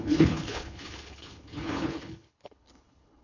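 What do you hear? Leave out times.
Kashkaval cheese being grated on a hand grater.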